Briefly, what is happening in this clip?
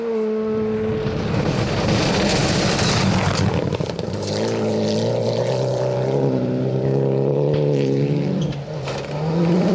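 Rally cars driven flat out on gravel stages, one after another. The engines rev hard and shift up and down in pitch through gear changes, and each close pass brings a loud rush of tyre and gravel noise.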